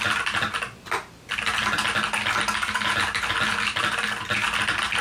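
Fast typing on a computer keyboard: a dense run of key clicks that stops briefly a little after a second in, then carries on.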